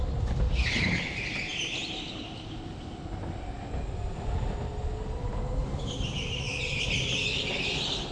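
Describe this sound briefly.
Electric go-kart driven at speed: the motor's whine rises and falls in pitch as it accelerates and brakes, over a steady rumble of the tyres on the smooth concrete floor. Several short, high tyre squeals come through the corners.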